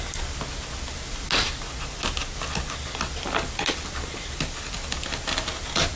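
A pocket knife slitting the tape on a cardboard laptop box: scattered sharp clicks and scratches of the blade against tape and box, with one louder snap about one and a half seconds in.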